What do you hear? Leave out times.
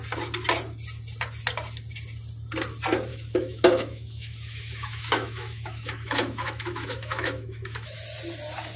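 Irregular sharp knocks and clatter, hard objects striking with a metallic ring.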